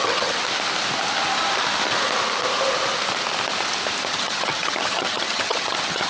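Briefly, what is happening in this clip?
Steady rainfall, with many irregular drops ticking sharply on nearby surfaces.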